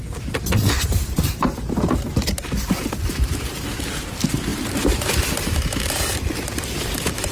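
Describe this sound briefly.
Packaging being handled: plastic wrap, foam insert and cardboard box rustling and scraping as an air purifier is worked up out of its box, with scattered light knocks and crackles over a steady low rumble.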